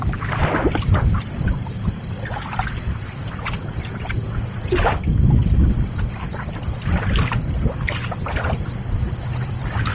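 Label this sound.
water waves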